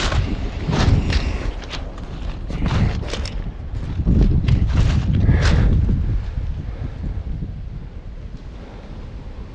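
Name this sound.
footsteps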